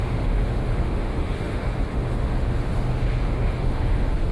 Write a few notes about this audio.
From the street to go into the underground floor of the station, After the station hall toward the station platform, Then enter the subway car, Binaural recording, Zoom H6+ Soundman OKM II